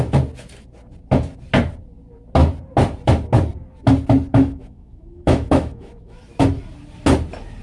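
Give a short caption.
Hammer driving nails into plywood formwork.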